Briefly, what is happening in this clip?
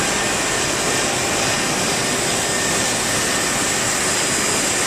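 Adult diaper production line running: a steady mechanical whir and hum with a few faint steady whines.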